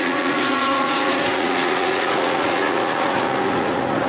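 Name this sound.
race car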